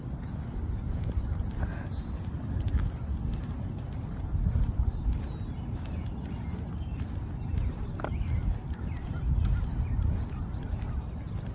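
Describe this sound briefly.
Outdoor ambience: birds chirping over a low steady rumble.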